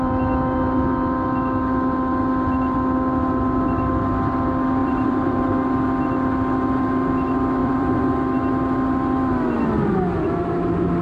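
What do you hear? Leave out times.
Electric motor and propeller of an AtomRC Dolphin FPV plane running at a steady high whine over a rush of air.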